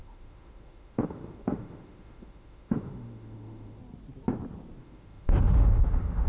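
Fireworks: four sharp cracks spread over a few seconds from small bursts along a rising shell, then, about five seconds in, the loud boom of a 10-inch (shaku-dama) aerial shell bursting, rumbling on afterwards.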